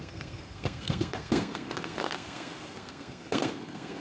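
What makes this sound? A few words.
fireworks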